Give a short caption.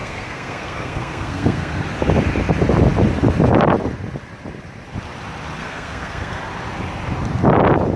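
Wind buffeting the phone's microphone.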